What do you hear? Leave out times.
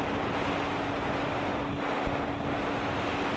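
A light aircraft's engine and propeller drone steadily in flight, with a rush of wind noise.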